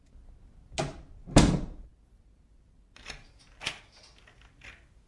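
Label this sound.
door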